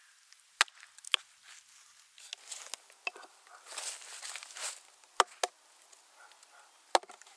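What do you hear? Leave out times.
Wooden maul knocking on an axe and wedges driven into the split of a green ash log.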